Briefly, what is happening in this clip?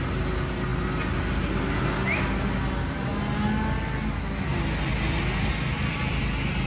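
Fire engines' engines running with a steady low drone, the sound changing at a couple of points.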